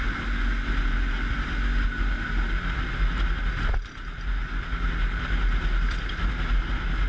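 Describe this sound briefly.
An engine running steadily under way, with wind on the microphone.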